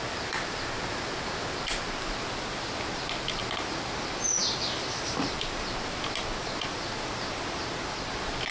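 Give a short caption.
Scattered light clicks and taps of small parts being handled, over a steady hiss.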